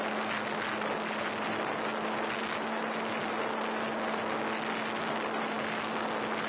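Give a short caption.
Electric RC model airplane's motor and propeller in flight, heard from a camera on the wing: a steady hum under loud rushing wind noise.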